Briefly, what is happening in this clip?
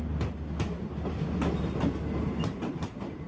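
Thai passenger train coaches rolling steadily past along a platform: the wheels rumble and clatter over the rail joints in a quick run of ticks.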